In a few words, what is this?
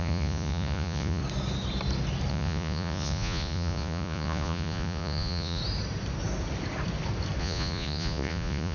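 birds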